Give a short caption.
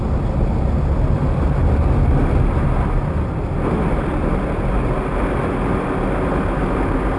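Automatic car wash machinery running, heard from inside the car.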